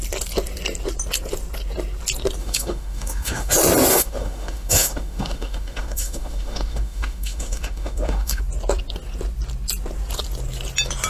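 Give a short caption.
Close-miked chewing and crunching of a mouthful of stir-fried noodles with peanuts, with many small wet clicks throughout.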